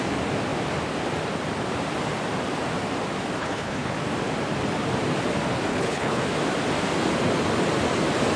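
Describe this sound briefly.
Surf breaking on a rocky shore.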